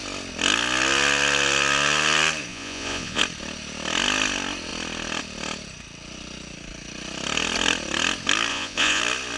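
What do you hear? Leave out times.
Dirt bike engine, heard from the rider's helmet, revving up and easing off again and again as the bike is ridden through sand and brush, with brush scraping against the bike and the chassis rattling over the rough ground.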